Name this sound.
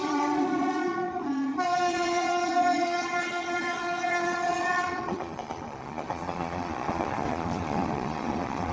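train horn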